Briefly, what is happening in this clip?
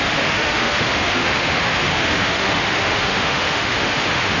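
Storm rain pouring down steadily, an even hiss that does not change.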